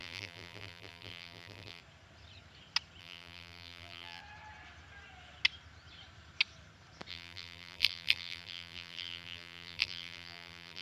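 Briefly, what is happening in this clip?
White-rumped shama hopping about a wire cage: sharp, scattered taps as it lands on the perch and bars, with wing flutters.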